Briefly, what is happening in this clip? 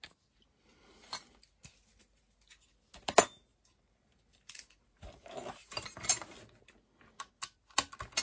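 Small clicks and light scraping of a T8 Torx screwdriver undoing the small screws that hold the fan in an Apple AirPort Extreme router.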